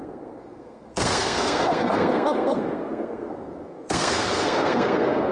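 Two rifle shots about three seconds apart, each followed by a long echo that fades away over a few seconds.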